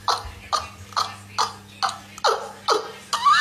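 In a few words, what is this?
human voice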